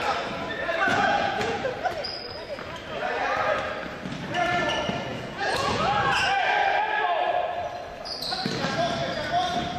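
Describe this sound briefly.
Futsal game sounds in a large gym: the ball thudding off feet and the hardwood floor, short high sneaker squeaks, and players and spectators shouting, with the hall's echo.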